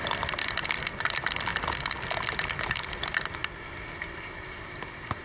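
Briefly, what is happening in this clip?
Heavy rain striking close to the microphone on a moving motorcycle, a dense crackle of drop hits over wind and road noise.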